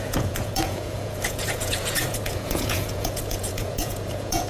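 A metal fork mashing boiled potatoes and beetroot in an enamelled cast-iron pot: quiet, irregular clicks and scrapes of metal on enamel, about two or three a second.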